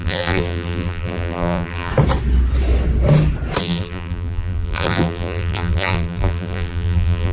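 Hand squishing and pulling thick, glossy slime, with several short, sharp squelching pops as air pockets burst in it.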